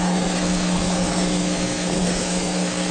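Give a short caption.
Steady electrical hum made of several fixed low tones over a faint hiss.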